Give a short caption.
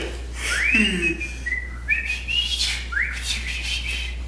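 Whistling: several rising, gliding whistled tones.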